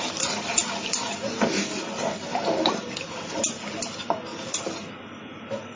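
Wooden spatula stirring a thin, watery spice gravy in a karai, scraping and clicking irregularly against the pan as the liquid swirls. The stirring stops about four and a half seconds in, leaving only a faint background.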